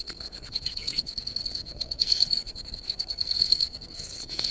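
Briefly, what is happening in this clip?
Insects trilling in a steady, high, fast-pulsing chorus.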